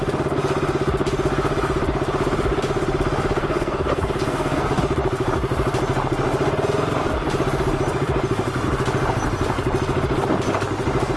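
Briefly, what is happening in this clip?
KTM RC motorcycle's single-cylinder engine running steadily at low revs while riding slowly down a rocky dirt trail, with light knocks and rattles from the bumps.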